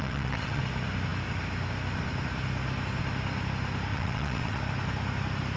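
Bucket truck's engine idling steadily: an even, low hum with no change in pitch.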